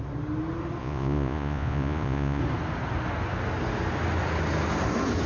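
Road traffic: a steady rumble of cars going by, with one vehicle passing close and growing louder near the end.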